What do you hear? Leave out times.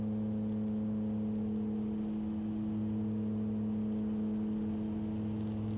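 Turboprop airliner's engines and propellers at takeoff power during the takeoff roll, heard from inside the cabin: a loud, steady, low propeller drone that holds one pitch throughout.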